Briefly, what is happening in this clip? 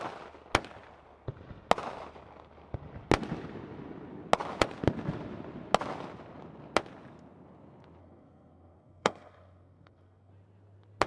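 Multi-shot consumer firework firing comets into the air one after another: about a dozen sharp bangs.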